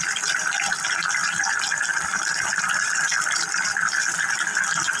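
Chicken and radish curry simmering in a wok over a gas flame: a faint steady hiss with many small bubbling pops.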